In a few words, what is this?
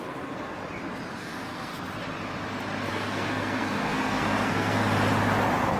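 vehicle engine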